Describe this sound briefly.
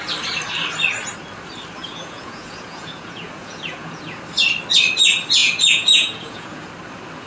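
Small birds chirping in quick runs of high notes, coming in several bursts.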